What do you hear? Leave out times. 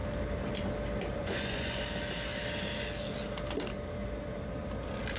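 Cooling equipment (chiller) of a cold saltwater touch tank running with a steady hum. A few clicks and knocks come over it.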